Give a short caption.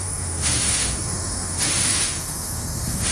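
Cadillac Northstar V8 running through a new exhaust with Flowmaster two-chamber mufflers and the resonator deleted, heard from under the car. It gives a deep, steady exhaust note that swells a little a few times.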